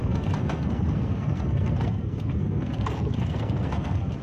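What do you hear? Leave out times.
A vehicle running along a rough dirt road, with wind rumbling on the phone's microphone.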